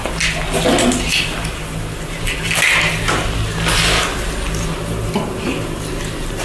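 Scattered small clicks, taps and rustles of a puppy and a baby monkey moving about and nosing at small plastic objects on a soft pet bed, with a louder rustling burst about three seconds in, over a faint steady hum.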